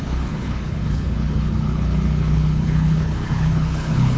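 A motor vehicle's engine running steadily, its note shifting about four seconds in.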